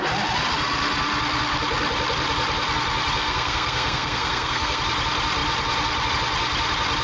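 Freshly swapped small engine on a riding lawn tractor starting for its first test run with the choke on at half throttle. It catches about a third of half a second in, picks up speed briefly, then runs steadily until it shuts off near the end.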